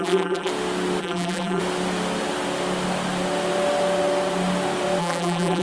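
Heavy rain drumming steadily on a corrugated metal roof, with runoff pouring off the roof edges. Under the rain runs a steady low hum of several held tones, and a higher tone joins about three seconds in.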